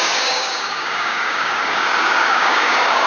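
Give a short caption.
A Mercedes-Benz city bus passes in street traffic and pulls away.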